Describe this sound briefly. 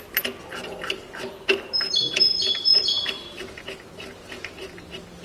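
Metal tools clicking and clinking against the crankshaft pulley of a Toyota Mark II engine as the pulley is worked at for removal. There are runs of quick metallic clicks and a few short ringing clinks.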